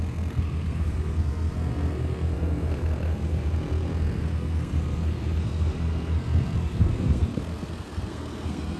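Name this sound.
jet airliner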